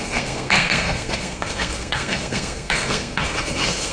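Chalk writing on a chalkboard: faint scratching, broken by several sharp taps as the letters are formed.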